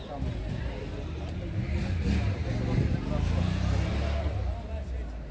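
A motor vehicle passing close by on a city street: a low engine rumble swells from about one and a half seconds in and eases near the end, over the chatter of people walking past.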